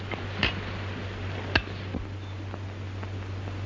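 Cutlery clinking on china dishes as food is served: a few light clinks, the loudest just under two seconds in, over the steady low hum of an old film soundtrack.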